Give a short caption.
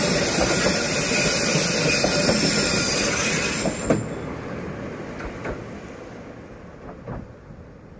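Passenger train carriages rolling past at close range, the wheels squealing with several high steady tones over the rumble of wheels on rails.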